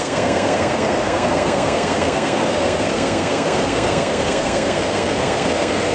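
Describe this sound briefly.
Heavy rain pouring down, a loud steady hiss.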